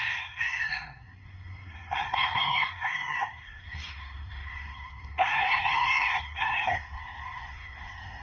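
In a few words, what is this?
rooster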